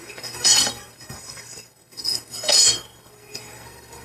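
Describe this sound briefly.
Porcelain teapot lid clinking against the pot as a cat nudges it with her mouth.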